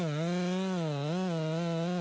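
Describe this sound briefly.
A Stihl MS 462 chainsaw, a 72 cc two-stroke fitted with a Westcoast Saw Bark Box dual-port muffler, running at high revs while cutting through a thick trunk. Its engine note sags and recovers over and over as the chain loads up in the cut.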